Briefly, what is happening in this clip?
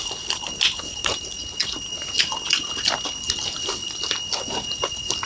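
Close-miked chewing and biting of smoked duck meat eaten by hand, with scattered crunches and mouth clicks. A faint steady high-pitched whine sits under it.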